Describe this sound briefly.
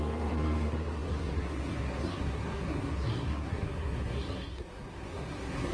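Outdoor street ambience heard while walking with the camera.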